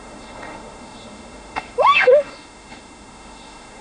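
A child's brief high-pitched cry about halfway through, rising in pitch, with a sharp click just before it; otherwise only a faint steady outdoor background.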